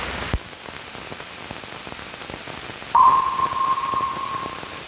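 Old film soundtrack hiss with faint crackle, cut by a sharp click a little under half a second in. About three seconds in, a steady single tone starts suddenly and fades out over a second or two.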